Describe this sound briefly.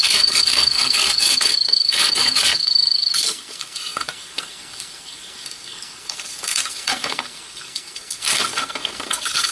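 Sharp knocks of a machete blade chopping and trimming green bamboo poles, coming in irregular runs.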